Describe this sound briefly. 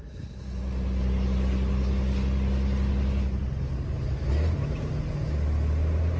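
Semi-truck's diesel engine pulling away under load, heard inside the cab while the driver works a manual gearbox.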